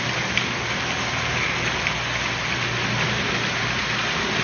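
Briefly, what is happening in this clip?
Prewar Lionel O gauge toy trains running on three-rail tinplate track: a steady metallic rattle of wheels and motors, with a constant low hum and scattered small clicks from rail joints.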